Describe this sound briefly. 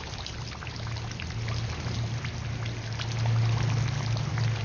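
Steady rain falling into a shallow puddle, thick with small drop splashes, as a duck dabbles its bill through the water.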